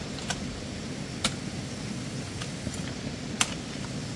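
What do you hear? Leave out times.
A hoe chopping into loose, damp soil.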